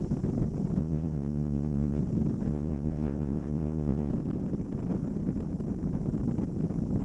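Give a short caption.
Steady low wind rumble on the microphone of a 360 camera carried by a quadcopter in flight, buffeted by the airflow around the spinning propellers.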